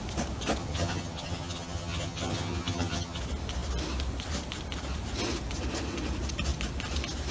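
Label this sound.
pencil writing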